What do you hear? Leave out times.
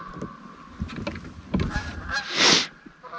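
Flock of geese honking overhead, repeated calls from several birds.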